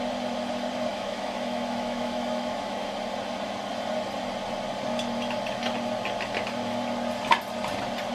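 Steady mechanical hum, like a small appliance or fan running, with a few light clicks and knocks near the end.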